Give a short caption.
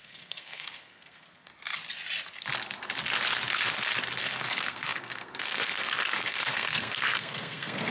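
A kitchen tap runs over green onions as they are rinsed and handled, with the leaves rustling.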